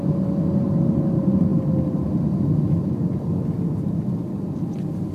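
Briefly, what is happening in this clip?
Car engine and tyre noise heard from inside the cabin, a steady low rumble.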